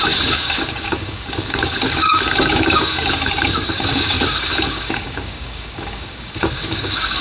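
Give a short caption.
A deer mouse running on a plastic saucer-style exercise wheel.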